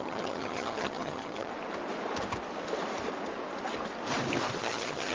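Shallow stream water rushing and splashing as a black bear cub lunges at salmon, with a louder burst of splashing about four seconds in; the cub misses its catch.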